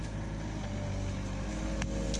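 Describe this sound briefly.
Knikmops KM 180 TE mini loader's engine running under hydraulic load, its pitch rising and falling as the boom and tree clamp are worked.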